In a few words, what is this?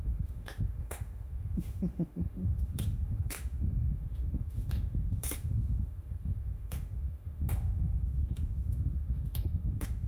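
tongue click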